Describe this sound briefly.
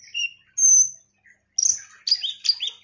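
Male kolibri ninja (purple-throated sunbird) singing: a fast, unbroken run of short, high chirps and twittering trills.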